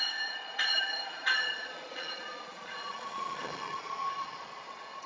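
NJ Transit River Line Stadler diesel light rail train arriving at a station platform, its warning bell striking about five times, the first three loudest and the rest fading. The train then passes close by with a steady high whine.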